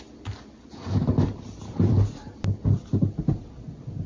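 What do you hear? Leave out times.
Rubber boots trudging through deep snow.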